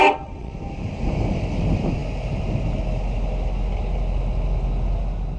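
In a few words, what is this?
car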